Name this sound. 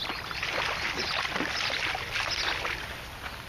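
fish splashing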